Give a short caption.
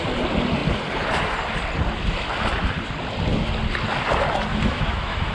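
Wind buffeting the microphone with a steady low rumble, over small waves washing up on a sandy shore.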